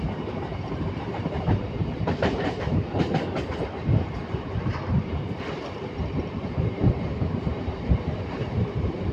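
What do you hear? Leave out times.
Train running at steady speed, heard from aboard: a continuous rumble of wheels on rails, with irregular clacks over rail joints and a few sharper clacks.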